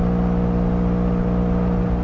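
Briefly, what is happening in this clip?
Motorcycle engine and exhaust running at a steady cruise, picked up on board.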